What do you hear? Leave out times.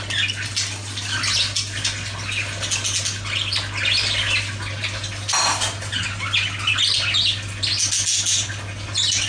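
Budgerigars chattering: a continuous run of short warbling chirps and squawks, with a sharp click here and there.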